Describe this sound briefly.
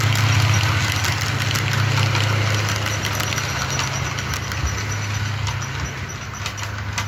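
OO gauge Bachmann Class 66 model locomotive's motor humming steadily, with the wheels of it and its hopper wagons clicking over the track as the train passes.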